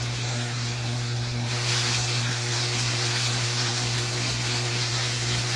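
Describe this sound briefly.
Overhead electric garage door opener running with a steady hum as it raises a sectional garage door.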